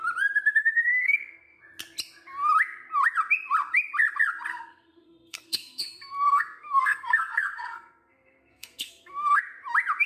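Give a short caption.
White-rumped shama singing in bursts.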